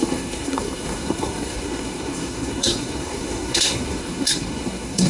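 Rice-flour batter pouring in a thin stream into metal leaf-shaped tins on a steamer tray, over a steady low hiss. In the second half, four short, sharp metallic clicks.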